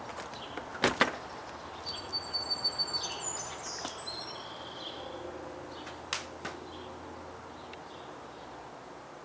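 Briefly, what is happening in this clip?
A house front door being unlocked and opened.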